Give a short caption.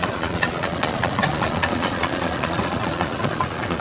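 Narrow-gauge steam locomotive working a train.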